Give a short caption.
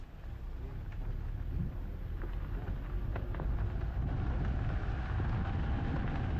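Car driving, a steady low road rumble with a few light sharp ticks.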